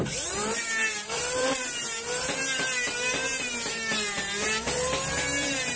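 Electric hand planer starting up and cutting along a wooden plank. The motor comes up to speed about a quarter second in, then runs as a loud whine that wavers up and down in pitch as the blades bite, over a high hiss.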